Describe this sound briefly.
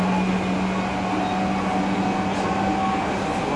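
Odakyu 3000 series electric train with Mitsubishi IGBT-VVVF control and fully enclosed MB-5123 traction motors, heard running from inside the car: steady wheel-and-rail rumble with a thin whine that slowly rises in pitch.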